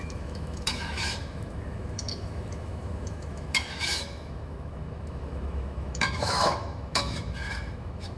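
Metal wok spatula scraping and clinking against a steel wok while scooping out fried garlic, a few short scrapes a couple of seconds apart.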